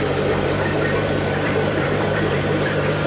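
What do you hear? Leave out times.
Steady electric hum of aquarium equipment in a fish room, with the constant bubbling and trickling of water from the tanks' filters.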